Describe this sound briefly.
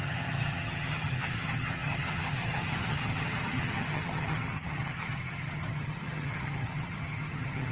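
Road traffic: cars driving past on a multi-lane road.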